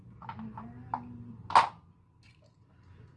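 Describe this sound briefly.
Irregular sharp metal clicks and taps of wire strippers and copper wire against a duplex outlet's terminal screws and metal strap as the wire is bent into a hook and fitted.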